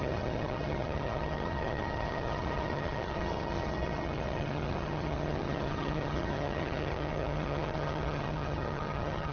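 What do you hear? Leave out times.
Dewulf Kwarto self-propelled chicory root harvester running while lifting roots: a steady machine drone from the engine and working parts, with a steady whine of several pitches over it.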